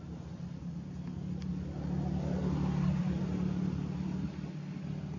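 A motor engine passing by: a steady low drone that grows louder over about three seconds, then fades away.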